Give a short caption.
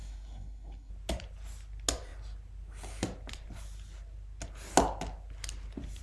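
Scattered faint clicks and taps of a computer mouse being used to select and clear part of a drawing.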